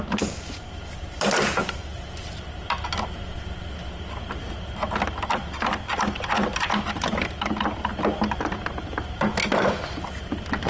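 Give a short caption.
Scattered metallic clicks and clinks of tools and engine parts being handled as the oil pump drive shaft of an Audi 3.0T supercharged V6 is worked loose.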